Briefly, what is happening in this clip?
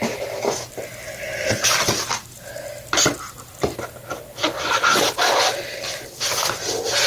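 Handling of a cardboard razor-kit box as the razors are put back and the tray is slid into its sleeve: light rustling and scraping with a few short clicks and taps.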